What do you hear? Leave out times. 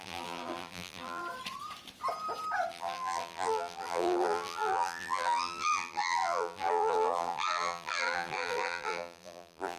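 Border collie puppies about four weeks old vocalising: many short, high whines and yips one after another.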